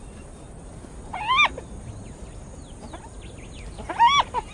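Spotted hyena giving two short, high whining calls about two and a half seconds apart, each rising in pitch and then dropping away.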